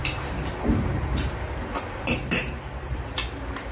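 A metal spoon scraping and clinking against a dish while scooping rice, with scattered light clicks. Two sharp clinks a little past halfway are the loudest. A steady low hum runs underneath.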